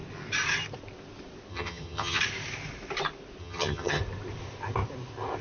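Clicks and light knocks of a plastic tape reel being fitted and handled on a reel-to-reel tape recorder's spindle. About four seconds in comes a sharper clack as a piano-key transport button on the Elfa deck is pressed.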